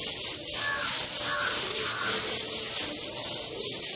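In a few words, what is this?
whiteboard wiping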